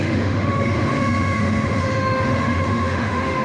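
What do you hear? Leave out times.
Freight train cars rolling past close by: a steady rumble with steel wheels clattering over the rail joints.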